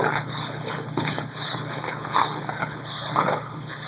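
English bulldog playing tug with a towel, giving short grunts and breaths about once a second, with the fabric rustling as it is dragged on carpet.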